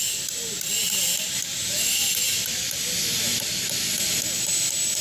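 A hammer tapping a steel chisel into carved stone. The sharp, regular taps come about three a second as the chisel cuts decorative relief.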